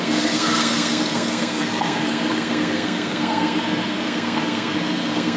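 Coated potato sticks deep-frying in hot oil in a wok, a steady sizzle and bubbling that grows brighter about a third of a second in as more pieces go into the oil. A steady low hum runs underneath.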